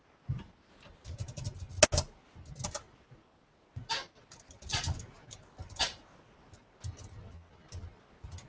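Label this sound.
computer keyboard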